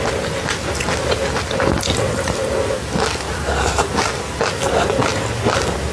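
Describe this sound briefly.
Close-miked chewing of a frozen passionfruit coated in black and white sesame seeds: a fast, irregular run of crisp crunches and crackles.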